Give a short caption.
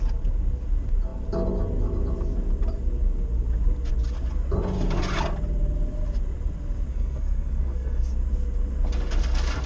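Off-road 4x4 engine idling steadily.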